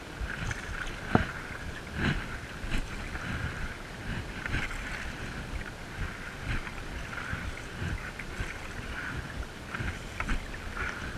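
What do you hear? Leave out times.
Stand-up paddleboard paddling at sea: paddle strokes and water splashing and lapping against the board, with a few sharp knocks along the way.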